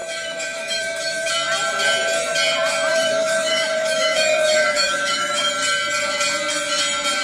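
Temple bells ringing fast and without pause, about four or five strikes a second, the strikes running together into a steady ring.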